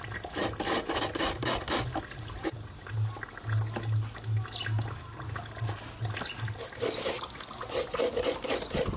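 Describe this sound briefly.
Coconut half grated by hand, the white flesh scraped against a grater in rapid, rhythmic rasping strokes, with brief pauses.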